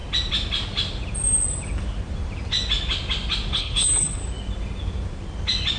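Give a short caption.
Woodland songbirds singing.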